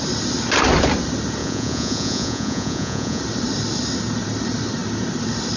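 A single short thump about a second in, followed by a low, steady background hiss.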